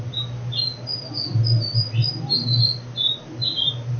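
Small birds chirping in the background: a quick run of short, high chirps throughout, over a low hum.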